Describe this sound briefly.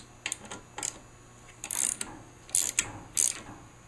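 Ratchet wrench with an extension and 13/16 spark plug socket tightening a new spark plug: several short bursts of pawl clicking as the handle is swung back and forth.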